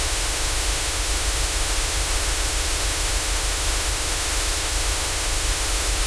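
Loud, steady static hiss with a low electrical hum beneath it, unchanging throughout.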